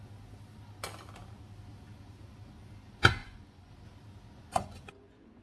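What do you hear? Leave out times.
Kitchen cookware clatter: three sharp knocks of utensils against pots or dishes.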